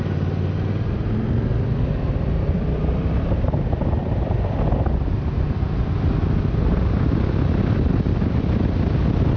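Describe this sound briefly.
Yamaha Tracer 7's 689 cc parallel-twin engine running on the road.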